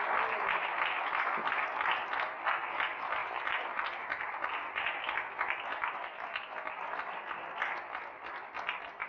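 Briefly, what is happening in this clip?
Audience applauding.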